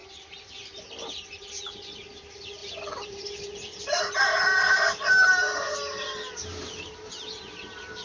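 A rooster crowing once, starting about four seconds in: one long call of about two and a half seconds that falls away at the end. Fainter chicken clucks come before it, and faint high chirping runs underneath.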